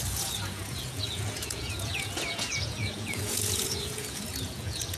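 A bird calling: a quick run of about five short, down-slurred chirps a couple of seconds in, with other faint chirps, over a low steady rumble.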